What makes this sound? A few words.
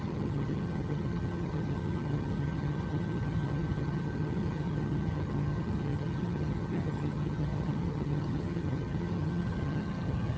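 spatula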